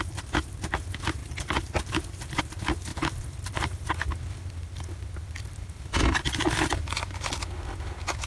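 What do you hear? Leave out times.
Wooden chopsticks clicking and scraping against ceramic bowls while instant ramen noodles are stirred with sauce.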